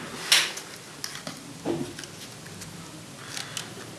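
Light clicks and scrapes of hands working on a DJI Mavic Mini drone's plastic body and lifting it, with one sharper click about half a second in.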